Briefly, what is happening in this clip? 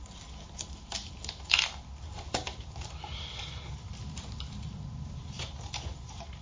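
Wiring harness being handled on a workbench: wires and plastic connectors rustling.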